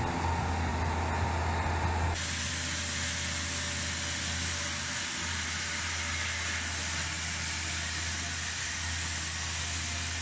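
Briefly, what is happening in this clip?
Large three-axis CNC machining center milling a steel mold: a steady machine hum with a thin whine and the hiss of cutting.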